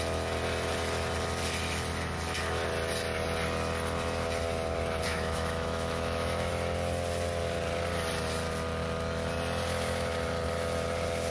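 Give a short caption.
Backpack brush cutter engine running steadily under load as its 45 cm blade cuts through waist-high cogon grass.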